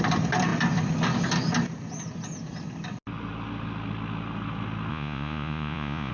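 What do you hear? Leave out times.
Large engine idling steadily.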